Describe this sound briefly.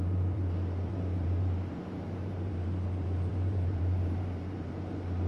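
Atlas V's mobile launch platform rolling on its rail track, a loud steady rumble and rattle.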